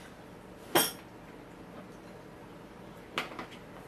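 Tableware clinking at a meal: one sharp, ringing clink about a second in, then a softer clatter of two or three knocks about three and a half seconds in.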